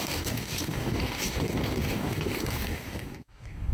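Wind buffeting an outdoor microphone, a ragged low rumble with a few small knocks of handling, cutting off suddenly about three and a half seconds in.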